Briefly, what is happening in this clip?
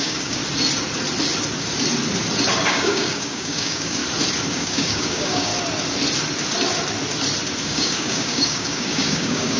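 Automatic plastic-spoon feeding and flow-wrap packing machine running, with a steady, rapid, even mechanical clatter from its conveyors and sealing mechanism.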